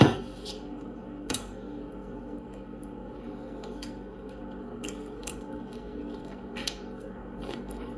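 Eating sounds: a sharp knock right at the start as a cup is set down on the table, another small knock a little later, then soft chewing and mouth sounds with small fork clicks against a bowl, over a steady low hum.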